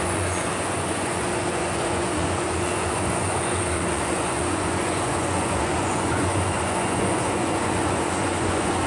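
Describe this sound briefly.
MTR M-train electric multiple unit running through a tunnel, heard inside the car at the doors: a loud, steady rumble of wheels on rail.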